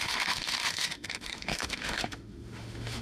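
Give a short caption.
Close handling noise of an angler in a kayak holding a bass and getting out a fish scale.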